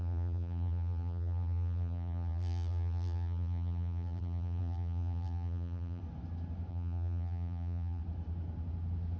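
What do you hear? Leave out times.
Four diesel-electric freight locomotives working past under load, a loud, steady, deep engine rumble.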